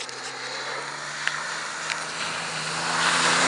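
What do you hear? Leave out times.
A truck's engine running under power as it drives through a mud puddle past the camera.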